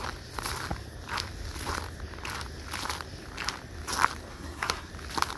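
Footsteps on packed snow, about two steps a second.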